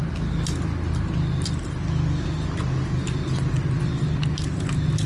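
A person eating fried tofu: biting and chewing, with scattered short sharp clicks of chopsticks against the dish, over a steady low hum.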